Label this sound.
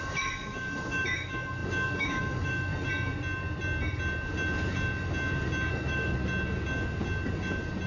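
train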